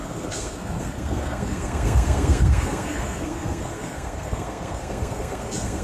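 Steady low background rumble that swells loud for about a second, around two seconds in, with a couple of faint small ticks.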